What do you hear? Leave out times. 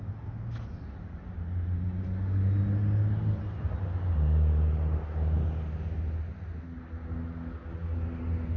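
A car engine running close by and driving past.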